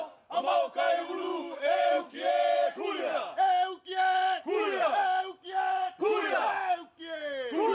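Group of voices chanting a Hawaiian chant in unison, loud, in short held phrases that often end with a falling pitch, with a longer drop near the end.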